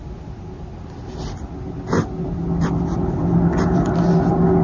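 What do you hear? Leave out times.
Pen strokes scratching on paper in short, separate bursts.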